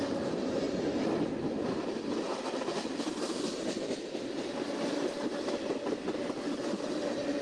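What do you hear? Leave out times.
Freight train tank cars rolling past at close range.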